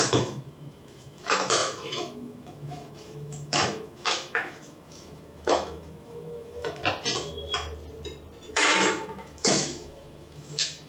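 A knife cutting open a plastic-wrapped parcel: short, quiet crackles and scrapes of plastic packaging as the blade slices and the wrap is pulled apart.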